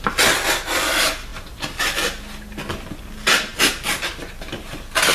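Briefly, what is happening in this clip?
Cardboard folders of sandpaper sheets rustling and sliding against each other as they are leafed through by hand in a plastic storage tub. The rustling comes in irregular bursts.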